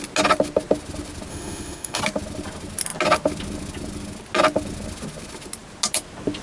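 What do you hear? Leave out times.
Ink roller (brayer) rolling printing ink over the slab and the foil plate: irregular sticky clicks and crackles.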